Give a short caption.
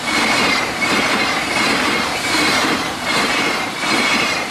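Long container freight trains passing at speed over rail joints.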